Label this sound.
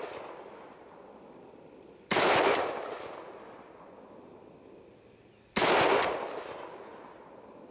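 rifle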